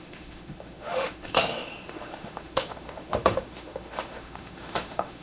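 Fingers handling and tapping a sealed, shrink-wrapped trading-card box: a scattering of light, irregular taps and plastic rustles.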